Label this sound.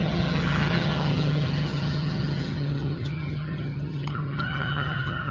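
rooster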